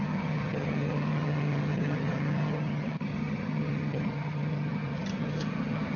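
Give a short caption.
Low droning suspense underscore: two steady humming tones that drop in and out over a hissy wash.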